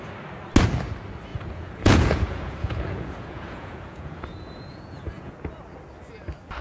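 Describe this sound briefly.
Aerial firework shells bursting overhead.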